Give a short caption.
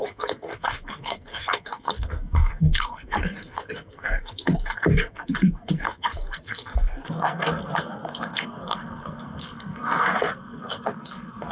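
Close-miked eating sounds: wet chewing, lip smacks and bites as a person eats beef tripe curry with rice and greens by hand, with some crunching.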